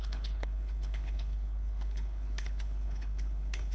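Typing on a computer keyboard: irregular, scattered key clicks as a terminal command is typed, over a steady low electrical hum.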